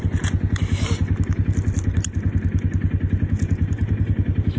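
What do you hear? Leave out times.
An engine idling steadily, a low even hum.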